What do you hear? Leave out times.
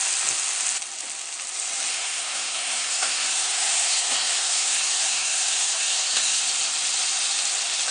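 Curry paste of onion, garlic and spices sizzling as it fries in a metal pot, with a metal spoon scraping and clicking against the pot as it is stirred.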